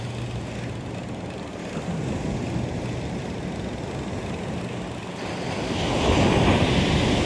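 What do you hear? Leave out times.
Surf breaking and washing up a sandy beach.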